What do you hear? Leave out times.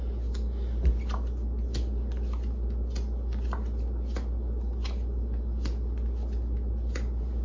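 Tarot cards being shuffled by hand.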